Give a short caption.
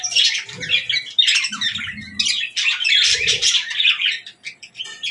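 A group of budgerigars chirping and warbling in a dense, busy chatter, with a few short lulls.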